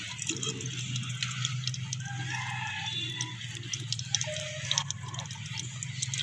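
Oil heating in an aluminium pot over a wood fire: faint scattered crackles and ticks over a steady low hum, with a few brief faint animal calls in the background.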